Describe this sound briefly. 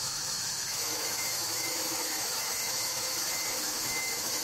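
Sawmill band saw running and cutting through a timber plank: a loud, steady hiss of the blade.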